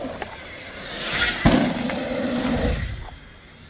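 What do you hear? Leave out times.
Mountain bike tyres rolling over a wet gravel trail with wind rushing past the mic.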